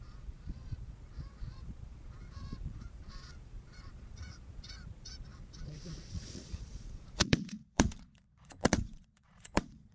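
Canada geese honking, repeated calls about twice a second as the flock works over the decoys, then a quick volley of about six shotgun shots in the last three seconds as the hunters fire on the landing geese.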